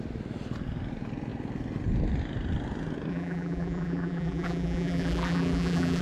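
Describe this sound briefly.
Yamaha R15's single-cylinder engine idling steadily while the bike stands parked.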